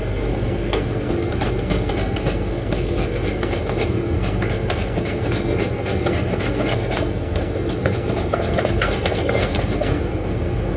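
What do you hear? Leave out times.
A carrot being rasped back and forth over a vegetable slicer's blade, a steady run of quick scraping strokes.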